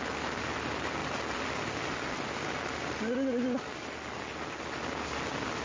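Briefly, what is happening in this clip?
Heavy rain falling steadily, an even hiss of drops.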